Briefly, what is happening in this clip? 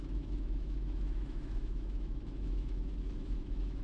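Steady low rumble of a car driving on a rain-soaked road, heard from inside the cabin: engine and tyre noise with the hiss of tyres on wet tarmac.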